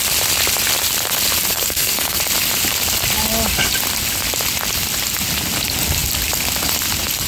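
Steady rain falling, heard as an even hiss full of many separate drop hits.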